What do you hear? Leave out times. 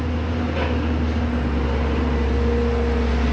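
Bobcat compact track loader's diesel engine running steadily with a constant hum and low rumble as it works its bucket through dirt and rubble.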